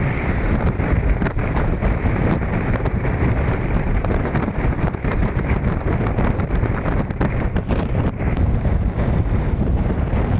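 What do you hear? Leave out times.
Wind rushing and buffeting over the microphone of a moving motorcycle at road speed, with rumbling road noise underneath.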